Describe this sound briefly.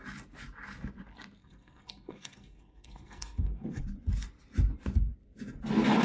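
Kitchen knife sawing and cutting through a running shoe's foam midsole, with irregular scraping, tearing and crunching strokes as the foam is cut and pulled apart.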